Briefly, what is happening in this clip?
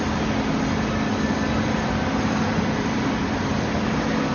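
Horizontal hydraulic baler running, its motor and pump giving a steady mechanical hum under a constant machine noise.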